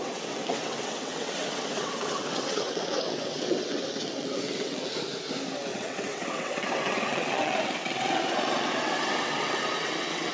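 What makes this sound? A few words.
traffic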